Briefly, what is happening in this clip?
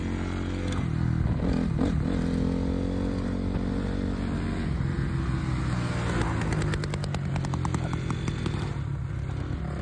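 Honda CRF dirt bikes' single-cylinder four-stroke engines running on the road.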